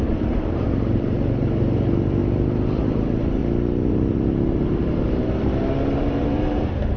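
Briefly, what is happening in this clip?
Triumph Tiger Explorer 1200's three-cylinder engine running at road speed under heavy wind rush on the microphone.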